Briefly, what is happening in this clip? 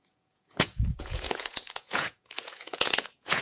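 Hands squeezing, folding and stretching a large mass of glittery slime mixed with clay, giving bursts of sticky crackling and popping. The bursts come in handfuls.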